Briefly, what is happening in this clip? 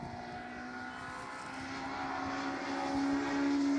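Autobianchi A112 Abarth's four-cylinder engine racing uphill, revs climbing and dropping again and again through the gear changes.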